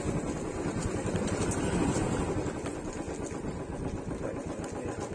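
Motorcycle engine running as the bike rolls slowly and eases off; about halfway through it settles into a slow, even beat of firing pulses.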